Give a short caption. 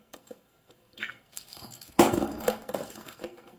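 Budgie scrabbling and pecking about the seed-strewn cage floor, knocking its toys, in irregular bursts of scratching and rattling with a few sharp knocks.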